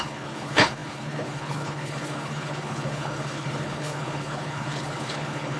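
A steady mechanical hum from a machine running in the workshop, with three sharp knocks in the first second as things are handled on the bench.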